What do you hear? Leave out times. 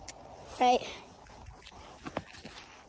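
A ground fountain firework spraying sparks with a steady hiss.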